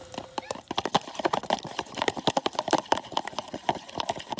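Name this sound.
egg beating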